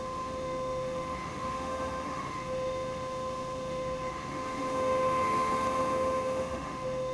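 Carpet-cleaning machine running with a steady whine and hiss. A lower tone cuts out briefly about every second and a half.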